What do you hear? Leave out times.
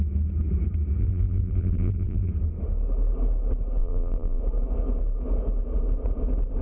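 Wind rushing over a road bike's handlebar-mounted camera at riding speed, with tyre and road noise, as a steady loud rumble.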